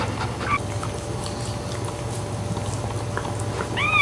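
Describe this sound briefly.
Newborn Cairn terrier puppies crying in thin, high, mewing squeals.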